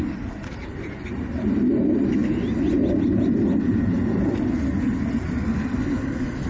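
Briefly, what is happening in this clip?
Multirotor agricultural sprayer-fogger drone in flight, its motors and propellers droning steadily with a swelling low rumble.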